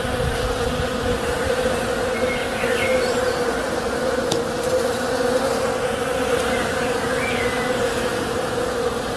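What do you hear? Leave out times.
Many bees buzzing together as they forage on the vine's blossoms: a steady, even drone.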